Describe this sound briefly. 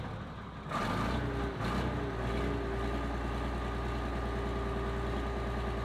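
Air-cooled Deutz six-cylinder diesel of a 1986 Liebherr R942HD excavator starting up.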